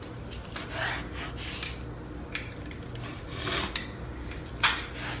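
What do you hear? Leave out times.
Metal kitchen utensils clinking and scraping against pans and dishes in scattered, irregular clatters.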